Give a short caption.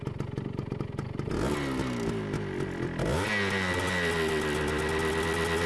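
A 1975 Yamaha DT175's single-cylinder two-stroke engine idling with a rapid, even popping, warming up after a cold start.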